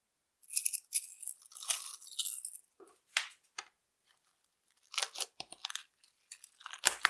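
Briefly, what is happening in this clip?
Peel-off face mask slime being kneaded and squished by hand, giving sticky, crackly popping and squelching.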